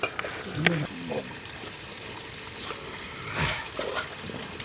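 Camp ambience: a steady hiss with scattered sharp clicks and crackles, one louder crackling patch past the middle, and brief faint voices.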